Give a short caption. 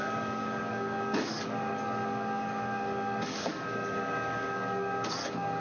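Putzmeister 49-5 concrete pump running.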